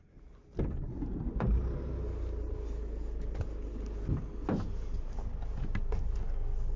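A car running with a steady low rumble, with several sharp knocks and clunks from about half a second in, two of them close together near the middle.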